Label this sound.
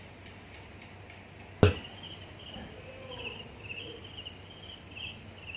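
insect chirping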